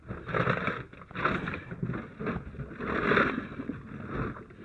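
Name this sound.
breathing apparatus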